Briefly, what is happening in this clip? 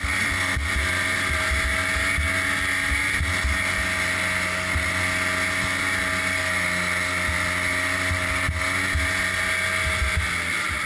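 1988 Ski-Doo 250 snowmobile engine running under way on a trail. Its pitch drops and climbs again several times as the throttle is eased and reapplied, with frequent short sharp knocks over it.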